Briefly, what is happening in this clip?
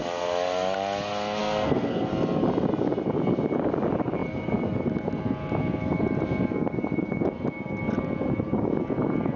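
Gas-engined RC Spitfire warbird, a 3W 85 petrol engine swinging a three-blade propeller, flying overhead with a continuous engine drone.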